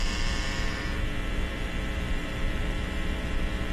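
Neon sign buzzing with a steady electrical hum, a dense stack of unchanging tones under a hiss. The highest part of the hiss drops away about a second in.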